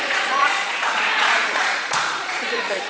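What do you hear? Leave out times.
Crowd chatter in a gym.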